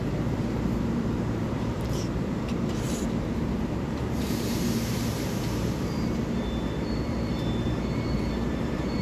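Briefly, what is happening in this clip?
Taiwan Railway EMU3000 electric multiple unit pulling in and braking.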